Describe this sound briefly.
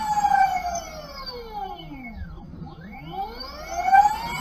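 Electric hub motor on a jacked-up ATV wheel spinning freely under a Fardriver controller's self-learning routine: a steady whine with several tones.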